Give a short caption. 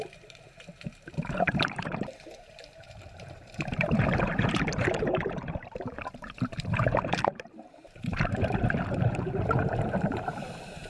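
Scuba diver's regulator breathing underwater.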